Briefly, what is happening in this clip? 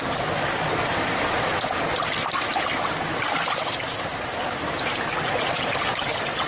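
Steady rush of flowing river water.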